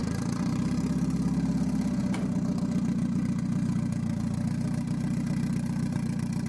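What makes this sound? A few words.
car engine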